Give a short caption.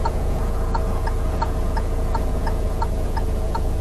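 Car turn-signal indicator ticking steadily and evenly inside the cabin, the right indicator left on while waiting to turn right, over the low steady hum of the idling engine.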